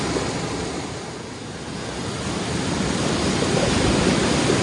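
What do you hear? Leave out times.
Steady rushing water, an even hiss with no distinct events.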